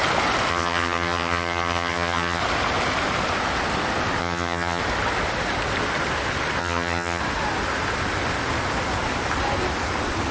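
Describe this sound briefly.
Fountain jets splashing into a water basin.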